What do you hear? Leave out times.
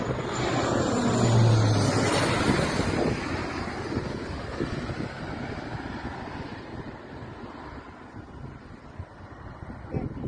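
Airliners on approach passing low overhead, one after another.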